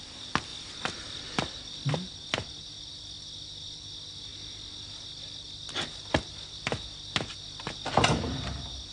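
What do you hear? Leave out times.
Crickets chirping steadily, overlaid with irregular sharp wooden taps and knocks.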